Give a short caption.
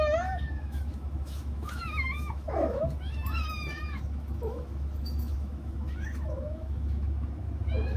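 Kittens meowing again and again, more than a dozen short high calls that rise and fall in pitch, with a few rougher, noisier cries among them, over a low steady hum. They are kittens calling to get through to their mother.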